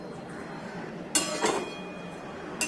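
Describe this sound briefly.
A spatula scraping and knocking against a metal kadhai as grated dried coconut is stirred in it.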